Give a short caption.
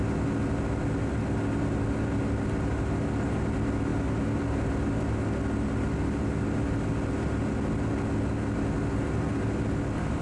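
A 2016 MCI D4500CT coach, heard from inside while it drives, with its Cummins Westport ISX12 G natural-gas engine running steadily under road noise.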